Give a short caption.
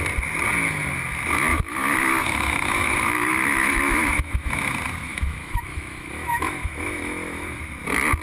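Motocross dirt bike engine revving up and down through the gears as it is raced around a dirt track, heard from a camera mounted on the bike, with occasional sharp knocks.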